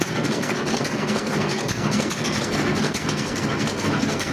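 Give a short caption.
Large Ruston Hornsby-type horizontal diesel engine running steadily, with a loud, fast, even clatter.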